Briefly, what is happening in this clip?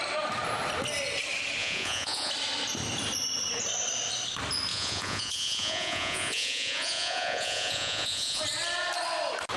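Live game sound in a gymnasium: a basketball bouncing on the hardwood floor amid players' indistinct shouts and calls, echoing in the large hall.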